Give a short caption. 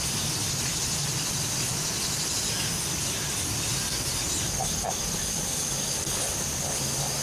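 Steady high-pitched insect chirring.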